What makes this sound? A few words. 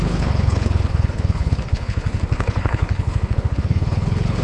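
motorcycle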